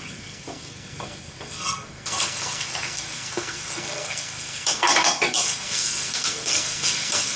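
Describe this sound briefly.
Sliced onions frying in oil in a steel kadai, sizzling, while a metal spatula stirs them and scrapes and clinks against the pan.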